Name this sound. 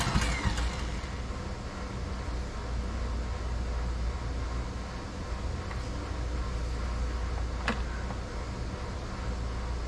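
engine cranking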